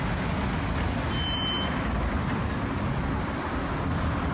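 City street traffic: cars driving past with a steady low rumble of engines and tyres.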